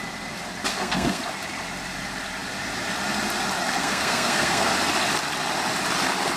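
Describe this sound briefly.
Jeep Wrangler Unlimited engine running as it crawls through mud and a muddy water hole, with water sloshing around the tyres. The sound changes abruptly a few times.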